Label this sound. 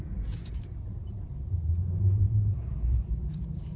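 rumble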